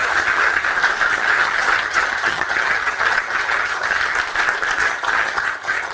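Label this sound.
applause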